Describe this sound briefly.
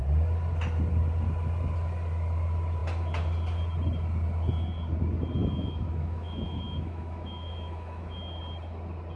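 Boom lift's motor running with a loud low hum while its motion alarm beeps at a regular pace as the basket is lowered.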